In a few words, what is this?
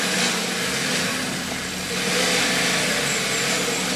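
SUV engine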